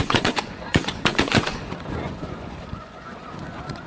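A rapid volley of shotgun blasts from several guns at geese flying overhead, about seven shots in a second and a half. Faint goose calling follows.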